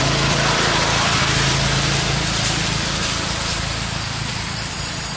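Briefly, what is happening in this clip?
Insect buzzing over a steady outdoor hiss.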